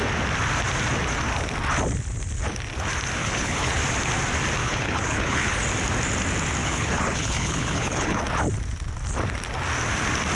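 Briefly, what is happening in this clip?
Wind buffeting the camera's microphone during a parachute descent under an open canopy: a loud, steady rumbling roar that eases for a moment several times.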